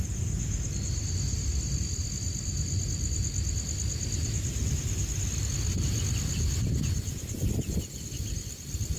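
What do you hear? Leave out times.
Crickets trilling steadily over a constant low rumble.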